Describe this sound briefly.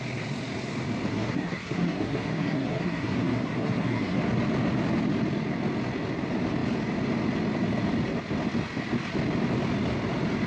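A train running along the track with a steady rumble and rush of wheel and rail noise.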